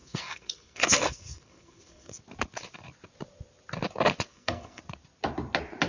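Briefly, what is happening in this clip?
Kitchen tap running water onto a condenser tumble dryer's plastic lint filter as it is rinsed, the splashing rising and falling as the filter is moved under the stream.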